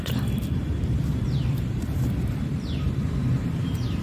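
Hand pushing loose potting soil over freshly planted tubers: a soft, low rustling of soil, with a few faint clicks at the start and two faint falling chirps in the middle.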